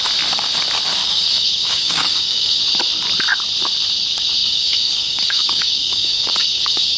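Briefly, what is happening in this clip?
Steady high chorus of insects, cricket-like, with scattered short clicks and crackles over it.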